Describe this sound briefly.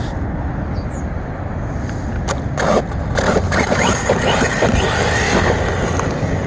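Electric RC monster truck (Redcat Earthquake 8E) driving across asphalt.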